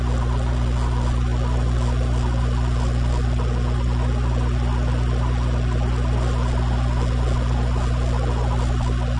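Steady low ambient drone with a soft hiss, unchanging throughout: a calm soundtrack laid in place of the visitors' noise.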